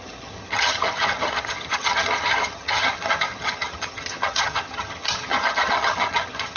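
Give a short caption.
Silicone pastry brush sweeping back and forth across a textured metal baking pan, spreading oil in many quick scratchy strokes.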